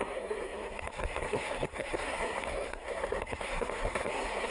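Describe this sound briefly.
Rush of wind and tyre noise from a road bike riding fast down a lane, picked up by a handlebar-mounted camera, with frequent clicks and knocks as it goes over the road surface.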